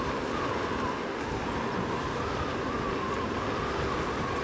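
Gusting wind on the microphone while riding an InMotion V11 electric unicycle, with a faint whine from its hub motor gently rising and falling in pitch.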